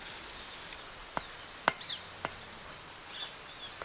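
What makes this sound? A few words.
birds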